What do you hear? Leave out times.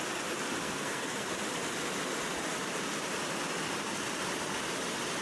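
Creek water rushing steadily over rocks.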